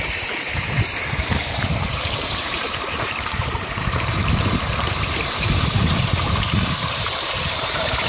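Spring water running steadily through a metal trough and spilling onto stones. Wind gusts buffet the microphone now and then.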